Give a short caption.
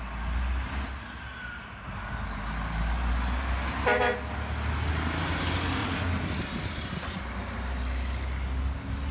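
Heavy diesel trucks passing at low speed, engines running loud and pulling away.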